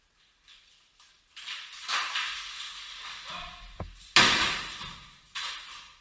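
Loose rock being purged from a cave chimney: stones scraping and clattering down, with a loud crash of falling rock about four and a half seconds in.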